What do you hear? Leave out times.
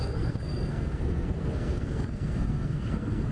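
Loud, steady rumble of heavy city road traffic.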